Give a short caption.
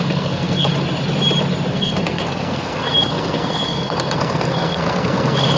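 Ride-on miniature train running along its track, heard from a passenger car: a steady low engine drone with the running noise of the cars.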